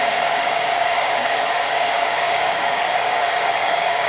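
Steady background hiss with a faint steady hum tone running under it, like a fan or air conditioner in the room; no distinct clicks or other events.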